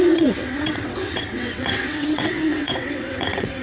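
Pigeons cooing, low hoots that are strongest in the first half second and then carry on faintly, with sharp clinks about twice a second.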